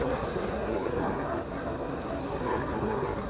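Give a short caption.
An 80cc bike's small engine running while under way.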